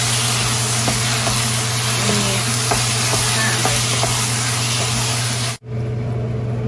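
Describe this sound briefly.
Thick taro-stem curry with pork tail sizzling in a nonstick pan while a spatula stirs it, with small scraping clicks.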